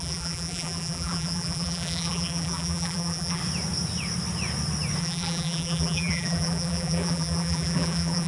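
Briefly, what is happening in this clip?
Insects trilling steadily at a high pitch, a continuous fine-pulsed drone, with a few faint short chirps over it.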